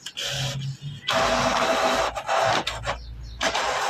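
Canon PIXMA TS5340a inkjet printer running its paper-feed motor and rollers during automatic two-sided printing. A short low hum is followed by a couple of seconds of loud mechanical whirring, which stops briefly and starts again near the end.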